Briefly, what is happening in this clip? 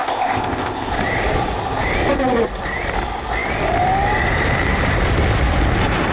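Brushless electric RC car heard from its onboard camera: a motor whine that repeatedly rises and falls in pitch with the throttle, over steady tyre and wind noise on rough asphalt.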